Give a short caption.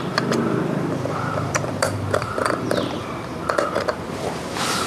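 Small parts and tools being handled.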